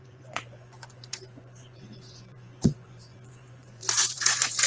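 A few light clicks as trading cards are handled, then, near the end, about a second of crinkling and tearing as a plastic hockey-card pack wrapper is ripped open. A low steady hum lies underneath.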